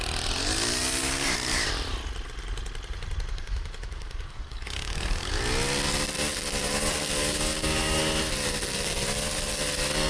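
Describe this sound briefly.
Stihl FS 90R string trimmer engine winding down after a rev.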